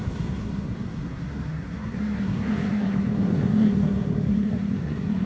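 Street traffic rumble, with a motor vehicle's engine passing close by: its steady note grows louder about a third of the way in, is loudest past the middle and eases off near the end.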